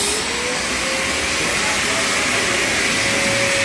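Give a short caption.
Steady mechanical hiss and whirr of running machinery, with a faint hum that wavers slowly in pitch throughout.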